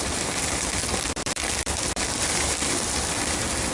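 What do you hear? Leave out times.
Meat sizzling on a grill grate over an open fire, a steady hiss with scattered crackles and pops from the flames.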